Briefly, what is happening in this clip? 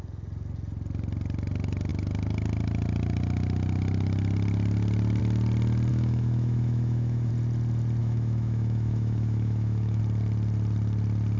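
Kawasaki W800's air-cooled parallel-twin engine through its stock exhaust.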